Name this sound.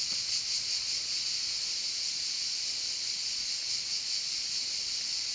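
insects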